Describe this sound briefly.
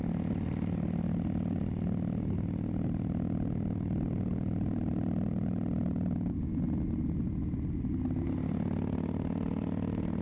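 2011 Harley-Davidson Dyna Fat Bob's V-twin engine running loud through a KessTech ESM3 aftermarket exhaust while riding, the engine note climbing steadily as it pulls.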